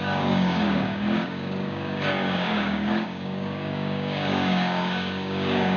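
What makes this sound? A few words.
chopper machine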